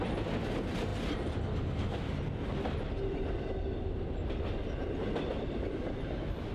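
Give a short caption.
Freight train's flatcars rolling past close by: a steady, loud rumble of steel wheels on the rails, with many clicks and clacks as the wheels cross the rail joints.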